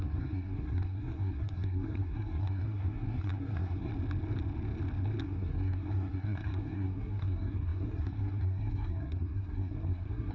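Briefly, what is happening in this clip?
Steady low rumble of wind buffeting and road vibration on the microphone of an action camera riding along on a bicycle, with faint clicks scattered throughout.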